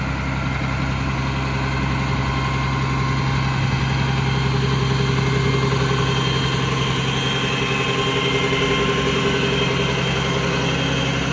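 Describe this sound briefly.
Ram 5500's Cummins 6.7-litre inline-six diesel running steadily to power the truck's hydraulic crane while the boom is moved.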